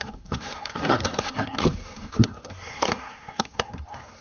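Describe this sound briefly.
Irregular knocks, clicks and scrapes of plastic refrigerator interior panels and parts being handled and fitted.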